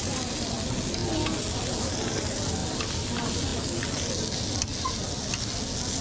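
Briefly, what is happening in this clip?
Food sizzling in a hot pan, a steady hiss, with a few light clicks from utensils.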